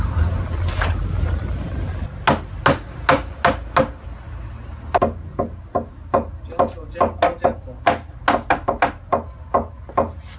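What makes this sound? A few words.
hammer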